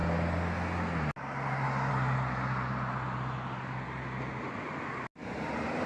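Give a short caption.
A run of short roadside clips of cars passing and accelerating away, joined by abrupt cuts. In some clips the engine note climbs in rising sweeps as the car speeds off, and in others a steady low engine drone and tyre noise go by.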